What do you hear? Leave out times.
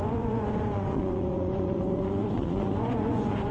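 Hydroplane's Honda F20C inline-four engine running hard at high revs.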